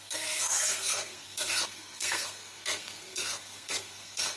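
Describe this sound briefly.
Onion, garlic and dried red chillies sizzling in hot mustard oil in a karai, frying as the tempering (baghar) for kala bhuna.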